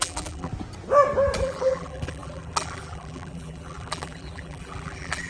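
An animal's short call with a wavering, pulsing pitch about half a second in, lasting just under a second, with a few sharp clicks before and after it.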